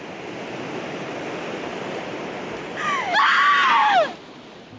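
Sea waves breaking on a beach in a steady rush of surf. About three seconds in, a loud high cry that rises and falls in pitch, lasting about a second and stopping abruptly.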